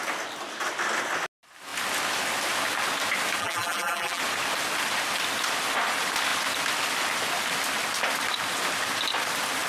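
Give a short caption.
Hailstorm.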